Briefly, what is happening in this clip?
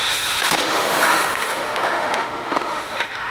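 Skateboard wheels rolling over rough concrete banks, with scattered clacks of the boards.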